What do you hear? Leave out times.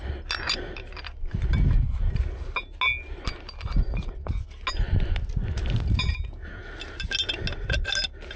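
Steel rigging hardware (a shackle and hooks on recovery straps) clinking and knocking as the straps are rigged on a crashed car.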